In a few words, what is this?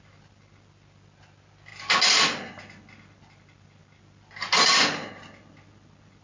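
parrot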